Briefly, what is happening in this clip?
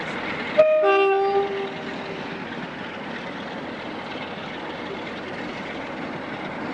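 Two Class 47 diesel locomotives with Sulzer engines running under load as they climb out of the sidings with coaches.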